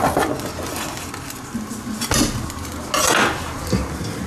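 Two sharp clacks of kitchen utensils against dishware, almost two and a half seconds in and again about a second later, the second a brief clatter.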